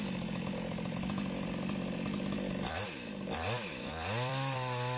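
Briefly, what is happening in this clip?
Solo 656 two-stroke chainsaw at full throttle.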